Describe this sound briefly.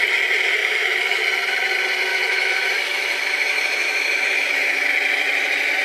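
Motors of a radio-controlled scale model Cat 966 wheel loader whirring steadily as it pushes dirt.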